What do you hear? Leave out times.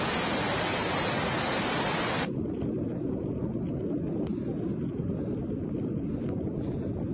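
Wind buffeting the microphone, a steady low rumble.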